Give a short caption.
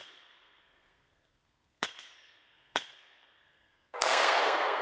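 Arsenal SLR-104FR semi-automatic rifle in 5.45x39mm firing single shots at an uneven pace, about two dozen in all. The loudest shots leave long echoing tails.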